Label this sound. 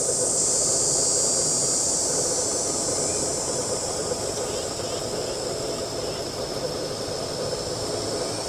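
insects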